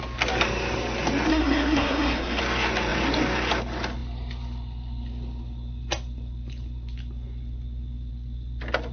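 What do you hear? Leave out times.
The tape mechanism of a 1984 JC Penney 5053 VHS VCR running in play with the cover off: a steady low hum from the motors and spinning head drum.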